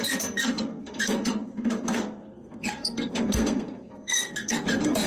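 Rusty barrel bolt being slid shut on an iron grille door: metal squeaking and scraping, with a run of sharp clicks and a couple of heavier knocks.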